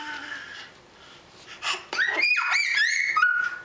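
Toddler's high-pitched squeals: after a short softer vocal sound, a quick run of rising-and-falling squeals starts about halfway in and ends on a held high note.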